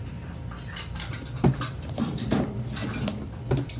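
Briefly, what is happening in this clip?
Green homemade slime being poked, pressed and squished by hand against a wooden tabletop: many small irregular wet clicks, pops and squelches.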